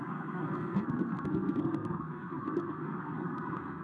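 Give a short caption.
Steady rumble of swimming pool water heard underwater, with scattered faint clicks.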